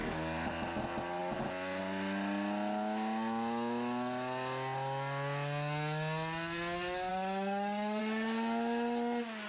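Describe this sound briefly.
Minarelli AM6 two-stroke single, kitted to 100cc with a 2Fast cylinder, making a first full-throttle power run on a motorcycle dynamometer.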